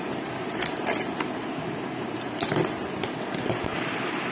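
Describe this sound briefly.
Cardboard shipping box being handled and opened by hand, over a steady low hiss.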